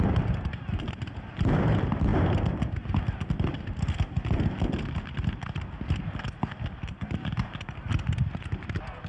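Black-powder musket fire: a few heavy reports near the start and about two seconds in, each with a rolling rumble, then a steady crackle of scattered shots.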